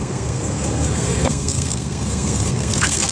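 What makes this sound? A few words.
background noise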